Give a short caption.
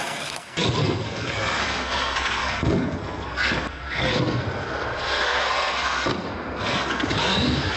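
Radio-controlled monster truck driving on a concrete floor, its motor revving up and down, with repeated sharp knocks and thumps as it hits ramps and lands.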